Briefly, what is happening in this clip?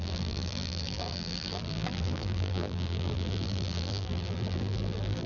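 Off-road buggy's engine running steadily as it drives a rough dirt trail, its pitch stepping up and down a few times as it changes speed, over wind noise and the knocks and rattles of the buggy over bumps, heard from on board.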